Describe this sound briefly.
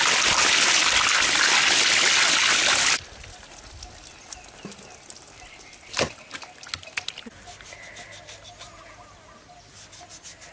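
Running water splashing and sloshing.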